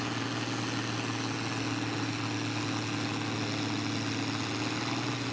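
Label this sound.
tractor engine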